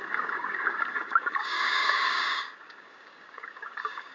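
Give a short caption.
Scuba regulator breathing heard underwater.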